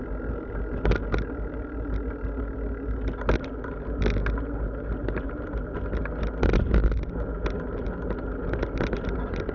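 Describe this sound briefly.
Ride noise of a bicycle on the move: a steady low rumble of wind and tyres.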